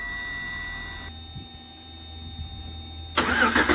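A low steady hum, then near the end the starter suddenly begins cranking the Tahoe's 5.3 L V8, loud and pulsing. The engine is being started on wood gas alone, with the fuel pump fuse pulled and the gas forced into it by the gasifier's blower.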